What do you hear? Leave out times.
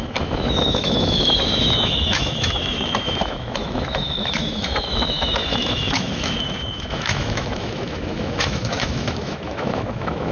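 Fireworks display: firework shells bursting in a string of sharp bangs.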